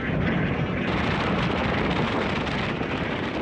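Storm wind blowing hard against the microphone, a steady heavy rumble, turning hissier about half a second in.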